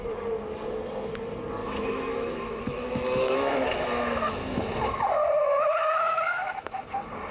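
Rally car engine at high revs closing in, pitch climbing, then about five seconds in the revs fall away as the car slides sideways off the bend and skids through the dirt verge. A sharp crack comes near the end, and the noise then drops off.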